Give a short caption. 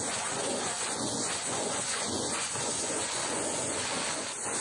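High-pressure washer jet spraying steadily, a continuous hiss of water, with a couple of short dips.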